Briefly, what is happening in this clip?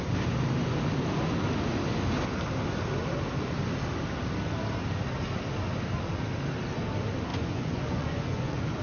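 Street ambience: steady road traffic with motor vehicles running past, and scattered voices of people nearby.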